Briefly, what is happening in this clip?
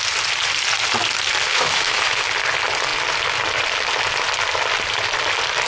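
Salo and sliced potatoes frying in a hot skillet: a steady sizzling hiss of fat, with scattered sharper crackles and clicks.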